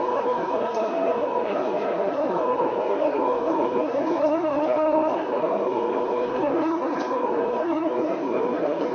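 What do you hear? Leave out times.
Electric motor of a roll-up projector screen running steadily as the screen rises, a hum made of several steady tones.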